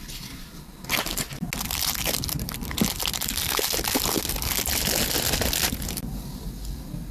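Plastic packaging being torn open and crinkled by hand: a dense crackling rustle that starts about half a second in and stops about five seconds later, loudest midway.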